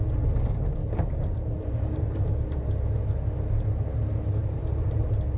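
Sany excavator's diesel engine running steadily under digging load, heard from inside the cab: a deep rumble with a steady hum that drops in and out, and scattered light clicks.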